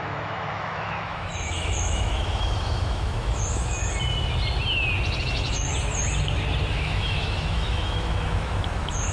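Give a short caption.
Songbirds singing in spring woods.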